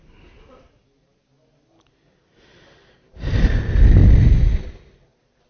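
A loud breath exhaled close to the microphone, a rushing, hissing blow lasting nearly two seconds, with fainter breaths before it.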